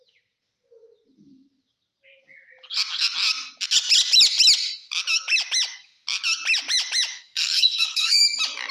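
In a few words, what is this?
parakeet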